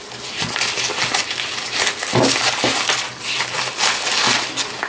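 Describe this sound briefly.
Nylon carry pouch of a Sony VCT-R100 tripod rustling and crinkling as it is handled and the folded tripod is pulled out of it, with several sharp knocks as the tripod is handled.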